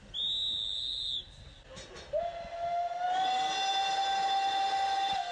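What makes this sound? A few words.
train whistle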